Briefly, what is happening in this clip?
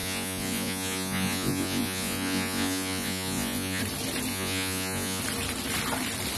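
Water running full and steady from a Delta tub-and-shower valve, its handle turned all the way to the hot end.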